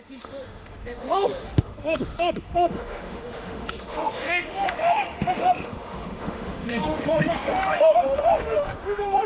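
Rugby players shouting and calling to each other across the pitch in many short calls, busiest in the second half; one sharp knock about one and a half seconds in.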